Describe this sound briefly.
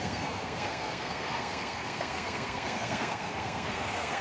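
Freight train of loaded flat wagons rolling steadily past, with a continuous rumble of wheels on the rails.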